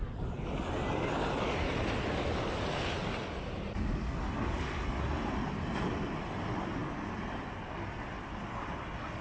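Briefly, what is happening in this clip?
Sea surf rushing and breaking over boulders and a concrete slipway.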